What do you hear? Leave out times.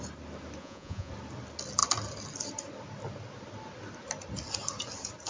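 Close-up eating sounds: scattered soft clicks and smacks of chewing, with fingers picking apart meat over a paper food wrapper.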